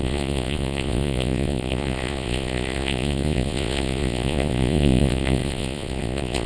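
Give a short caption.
Montague Paratrooper Pro mountain bike tyres rolling over a gravel trail: a continuous crackling crunch of loose gravel over a low rumble, swelling and easing a little with the ride.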